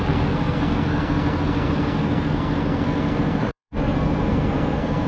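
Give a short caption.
JCB Fastrac 4220's 6.6-litre six-cylinder diesel engine running steadily.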